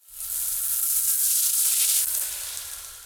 water sea spray H07
A hose spray nozzle spraying while passing the mic. Can be used as sweetener for sea spray hitting the deck of a ship.
hose, nozzle, sea-spray, ship, spray, water